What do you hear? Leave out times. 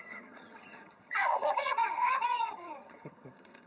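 A toddler girl laughing.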